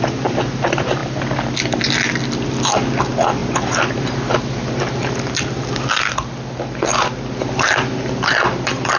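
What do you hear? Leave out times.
Close-up crunching and chewing of raw, crisp vegetables, Thai eggplant among them.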